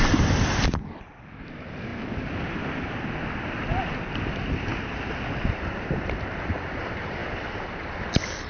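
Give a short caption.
Whitewater rapids rushing and splashing loudly right around a kayak, with water and wind buffeting the microphone.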